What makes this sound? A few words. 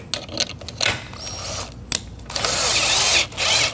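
cordless screwdriver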